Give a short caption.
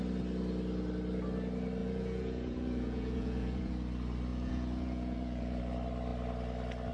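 BMW M340i's turbocharged 3.0-litre inline-six on its stock cat-back exhaust with a catted downpipe, just after a cold start.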